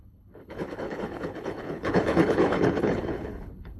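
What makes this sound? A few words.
balloon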